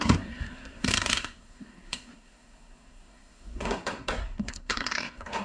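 Sharp clicks and knocks of the vacuum's small plastic switch parts being handled: a few clicks in the first two seconds, a short pause, then a cluster of clicks and rustling and a low thump near the end.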